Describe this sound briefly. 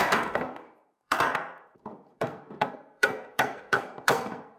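Hammer blows, about ten sharp strikes at an uneven pace, each ringing briefly, knocking off a motor that is stuck to its mount with wood glue.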